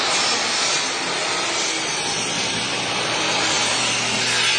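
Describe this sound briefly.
Portable table saw running continuously while wooden panels are ripped on it. The blade noise and motor hum change as the boards go through.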